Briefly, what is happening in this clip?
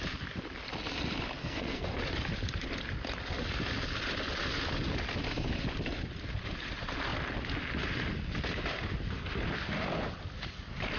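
Wind buffeting the microphone over the rumble of a mountain bike riding fast down a dirt trail: tyres rolling over dirt and leaves, with frequent clattering knocks from the bike over bumps.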